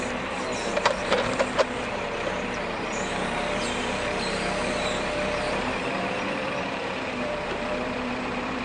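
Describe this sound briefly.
Log forwarder's engine and hydraulic crane running steadily, its pitch wavering a little as the crane moves under load.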